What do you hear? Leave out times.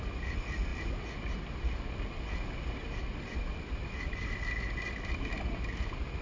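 Low, steady rumble of a sportfishing boat's engines idling, with faint water and wind noise and a few light knocks.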